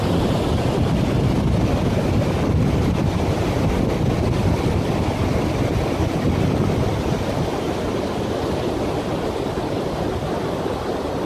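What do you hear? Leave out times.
Steady rushing of glacier meltwater, mixed with wind on the microphone.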